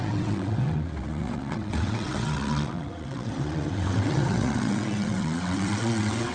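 Six-cylinder demolition derby car engines revving hard, their pitch climbing and dropping again and again as several cars accelerate and back off at once; a sharp bang about one and a half seconds in.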